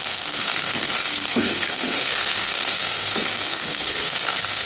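Sliced onions and green chillies sizzling in hot oil in a clay kadhai, stirred now and then with a wooden spatula. A steady hiss with a fine crackle runs throughout.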